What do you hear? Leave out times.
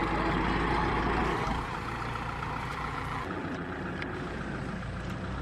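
Farm tractor's diesel engine working hard under load as the tractor and its trailer churn through deep mud, the engine note wavering up and down. The sound changes abruptly a few times as the footage cuts.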